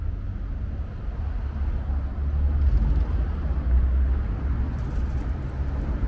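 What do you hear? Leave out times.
City street traffic: a steady low rumble of cars passing and idling at an intersection.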